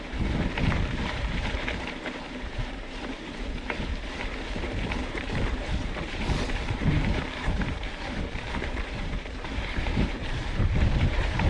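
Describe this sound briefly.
Wind buffeting the microphone over the rumble and rattle of a mountain bike riding a dirt trail.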